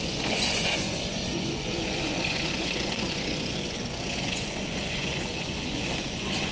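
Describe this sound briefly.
A motor engine running with a wavering pitch over steady outdoor background noise, with a few sharp clicks.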